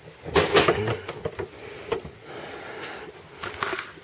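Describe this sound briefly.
Handling sounds.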